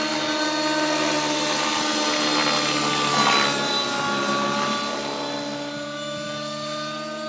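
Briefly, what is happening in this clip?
Radio-controlled model helicopter flying, its motor and rotor giving a steady pitched whine.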